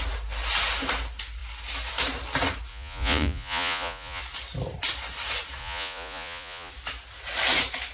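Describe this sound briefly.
Plastic packing wrap rustling and crinkling in irregular handfuls as small parts are unwrapped.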